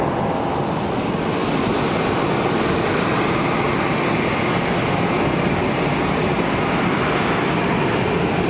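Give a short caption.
Airliner jet engines at idle and taxi power, from a Boeing 757 and a Boeing 767: a steady rush of noise with a steady whine.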